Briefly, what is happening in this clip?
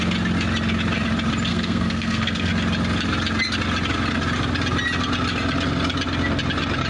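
Engine of a homemade KETTENKRAD-style tracked motorcycle running steadily as the machine drives off.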